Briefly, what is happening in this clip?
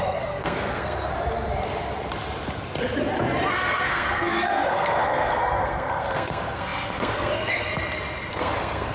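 Badminton rally in a large hall: rackets striking the shuttlecock in repeated sharp cracks, with short high squeaks of shoes on the court mat, echoing in the hall.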